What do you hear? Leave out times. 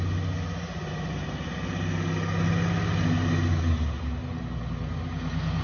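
Fire engine's diesel engine running as the truck drives slowly past, louder as it approaches and fading as it pulls away.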